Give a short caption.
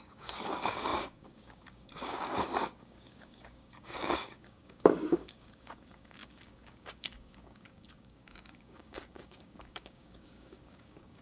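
Close-miked eating of chewy instant stir-fried noodles: chewing and small mouth clicks.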